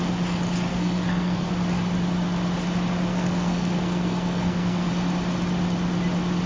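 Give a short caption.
Fire hose stream hissing as it sprays water onto a burning car, over the steady, unchanging drone of the fire engine's pump engine feeding the line.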